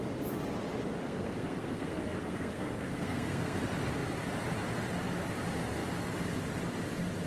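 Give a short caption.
A locomotive running light, passing close by on the track: a steady rumble of wheels on rail with a low hum that grows plainer as it goes by.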